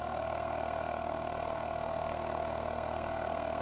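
Hoto Air Pump Pro battery-powered tire inflator running, pumping air into a nearly flat trailer tire. It makes a steady, even hum with a strong mid-pitched tone.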